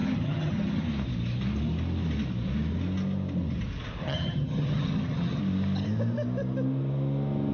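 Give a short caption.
Nissan R33 Skyline's engine revving up and down over and over.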